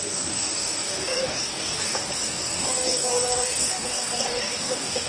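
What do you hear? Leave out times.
Rainforest insect chorus: a steady, high, rapidly pulsing chirring with a continuous high whine above it, and a few faint whistled calls underneath.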